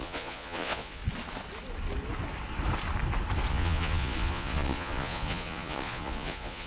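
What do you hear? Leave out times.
Mountain bike riding down a leaf-covered dirt trail: wind rumble on the microphone, tyres rolling over dry leaves, and clatters and knocks from the bumpy ride.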